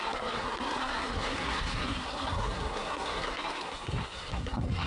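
Cube Reaction GTC Pro hardtail mountain bike rolling over a rocky gravel track: tyres crunching on loose stones and the bike rattling, ridden with its suspension fork locked out. Wind buffets the microphone, heaviest near the end.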